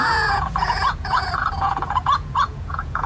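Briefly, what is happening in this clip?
White-breasted waterhen calling.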